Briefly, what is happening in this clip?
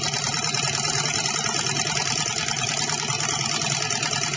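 Model Stirling engine running fast.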